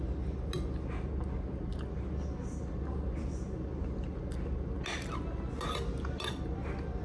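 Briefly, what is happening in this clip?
Clinks of eating utensils and crab shell against a dinner plate: one click early.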